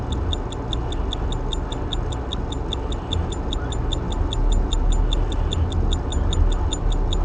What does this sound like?
Sound effects > Objects / House appliances
CLOCKMech-Blue Snowball Microphone Stopwatch, Wind, Start, Tick, Stop Nicholas Judy TDC
A stopwatch winding, starting, ticking and stopping.
start, wind, Blue-Snowball, Blue-brand, stopwatch, tick, stop